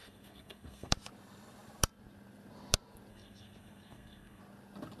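Four loud, sharp clicks spaced about a second apart, with a few fainter ticks between them, over a faint steady low hum.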